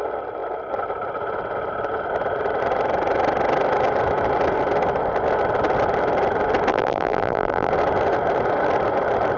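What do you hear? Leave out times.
Motorcycle engine running under way, with steady road and wind rush.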